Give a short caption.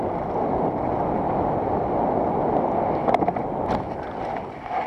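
Mountain bike riding down a dirt singletrack: steady rush of wind on a helmet-mounted camera's microphone mixed with knobby tyres rolling over dirt and stones.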